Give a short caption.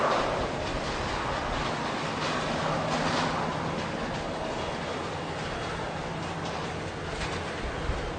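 Boeing 737-800's CFM56-7B turbofan engines at taxi power as the airliner rolls past: a steady rumble and hiss with a faint whine, swelling a few times.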